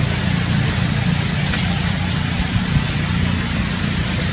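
Steady low outdoor rumble, with a soft click about a third of the way in and a few faint high chirps near the middle.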